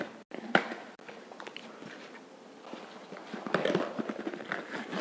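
A cardboard retail box being opened by hand and a fabric-covered carrying case slid out of it: faint rustling and scraping of card, with a sharp click about half a second in. The handling grows busier near the end.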